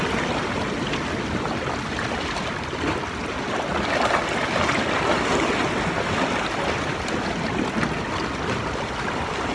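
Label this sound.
sea waves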